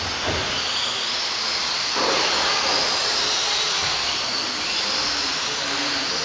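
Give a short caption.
Several Tamiya TT-01 electric RC touring cars racing, their motors whining high and rising and falling in pitch as they speed up and slow down. A few short knocks sound through the whine.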